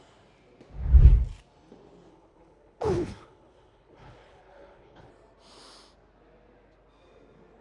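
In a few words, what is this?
breathing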